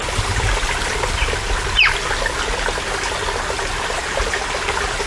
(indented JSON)
{
  "title": "Shuangcheng Rd., Xindian Dist. - Bird and Stream",
  "date": "2012-01-18 16:36:00",
  "description": "Bird and Stream, Aircraft flying through\nZoom H4n + Rode NT4",
  "latitude": "24.94",
  "longitude": "121.50",
  "altitude": "217",
  "timezone": "Asia/Taipei"
}